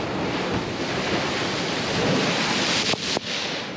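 Ocean waves surging and breaking against rocky shoreline, with wind buffeting the microphone. The sound swells around the middle and is broken twice briefly just after three seconds.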